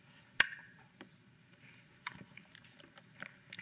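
A plastic water bottle being handled and set down: a sharp knock about half a second in, then faint scattered clicks and crackles over quiet room tone.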